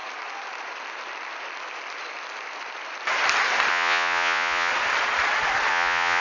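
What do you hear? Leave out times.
Audience applauding steadily.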